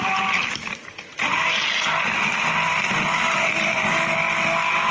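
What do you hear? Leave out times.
Hand-held immersion blender running in a glass jug, blending mulberries and ice cubes into a shake: a steady motor whine with churning.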